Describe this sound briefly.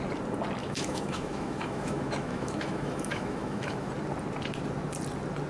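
A person slurping and chewing jjajangmyeon (black-bean-sauce noodles) close to the microphone, the noodles soggy and swollen from sitting.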